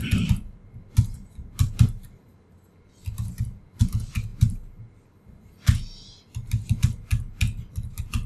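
Computer keyboard typing: irregular runs of quick keystrokes, with a short pause about two seconds in.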